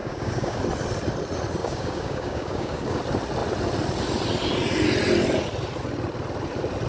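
Steady low rumble of a vehicle riding along a road. Another vehicle swells past briefly about four and a half seconds in.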